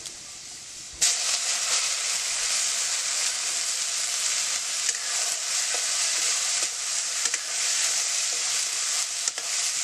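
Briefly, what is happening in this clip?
Green soybeans and vegetables frying in hot oil in a metal wok as they are stirred.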